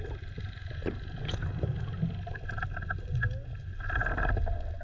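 Outboard motor of a small boat running, a steady low drone, with a few short sharp knocks over it.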